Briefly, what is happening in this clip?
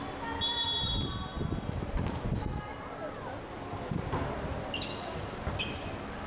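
Indoor volleyball rally: players and supporters shouting and cheering, with sharp ball strikes.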